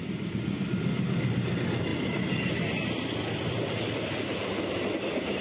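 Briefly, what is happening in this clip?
A diesel locomotive approaching and running through a station.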